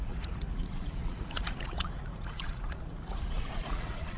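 Boat engine running steadily at idle, with water lapping and small splashes.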